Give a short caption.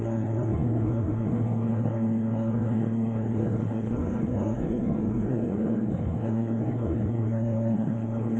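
Wright Intensity 36-inch stand-on mower's engine running steadily at an even speed while mowing.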